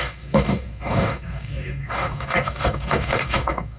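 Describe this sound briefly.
Kitchen knife cutting a raw carrot on a cutting board.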